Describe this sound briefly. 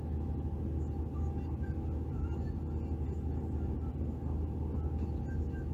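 Steady low hum of a car's engine idling, heard from inside the cabin.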